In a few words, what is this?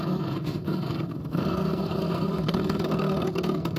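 dirt bike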